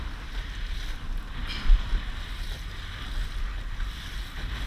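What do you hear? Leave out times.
Laser dinghy planing through choppy water in strong wind: a steady rush and hiss of water and spray along the hull, with wind buffeting the microphone.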